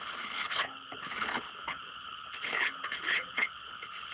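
About half a dozen irregular rasping, scraping strokes, the loudest at the very end, over a steady high hum.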